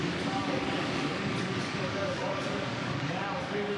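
Supercross motorcycle engines revving up and down as riders take the jumps, over steady stadium crowd noise.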